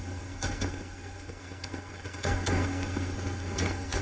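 A few faint, sharp computer mouse clicks: a single one, then two quick pairs about two seconds apart, as the pen tool's menu is opened. A low, steady electrical hum runs underneath.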